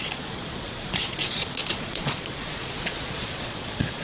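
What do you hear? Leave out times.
A kitten pawing and clawing at a plastic toy stick on shag carpet: faint, irregular small clicks and scratches.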